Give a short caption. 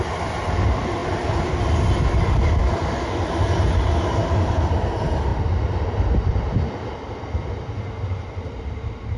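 Freight train's box wagons rolling past: a steady rumble and clatter of wheels on the rails.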